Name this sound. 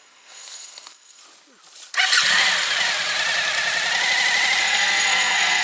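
motorcycle engine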